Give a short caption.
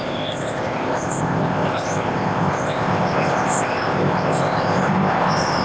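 A flock of small songbirds in a bare tree giving many short, high chirps and calls, scattered throughout, over steady wind noise.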